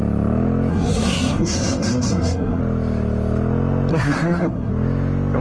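Motorcycle parallel-twin engine idling close by, steady, its pitch wavering slightly up and down. A short rush of hissing noise comes about a second in.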